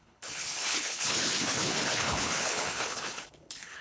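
Rustling and crinkling of packaging being handled. It is a dense, continuous rustle lasting about three seconds, starting abruptly about half a second in.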